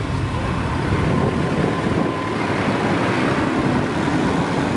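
Engine of an off-road trial 4x4 running steadily as it crawls up a muddy slope, mixed with wind noise on the microphone.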